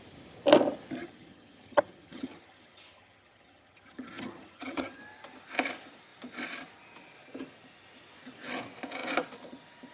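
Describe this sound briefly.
A spoon stirring and scraping in a cooking pot.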